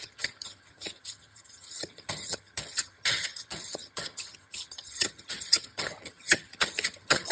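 A deck of oracle cards being shuffled by hand: quiet, irregular soft clicks and flicks of the cards sliding against each other.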